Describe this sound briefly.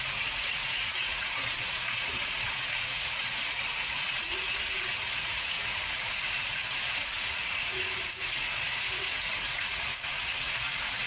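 Sliced onions frying in oil in a nonstick pan: a steady sizzle.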